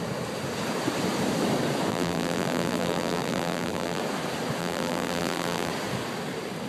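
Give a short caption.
Small waves breaking and washing up a sandy beach.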